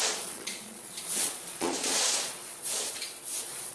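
Sealed plastic pail lids being cut and pried open by hand: faint scraping and clicks of plastic, in a few short bursts.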